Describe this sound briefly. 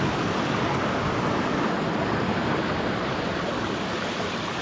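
Creek water rushing over and between boulders: a steady rushing noise with no breaks.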